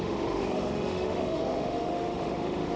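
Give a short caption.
Go-kart engine under way, heard from the driver's seat, its pitch rising and falling as the kart speeds up and slows for corners, over a steady low rumble.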